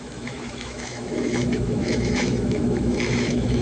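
Soft crackling and squishing as an airy, meringue-like cloud bread is torn apart by hand. About a second in, a steady low hum starts and becomes the loudest sound.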